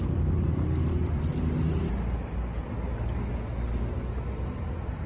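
Steady low rumble of road traffic passing a street food stall.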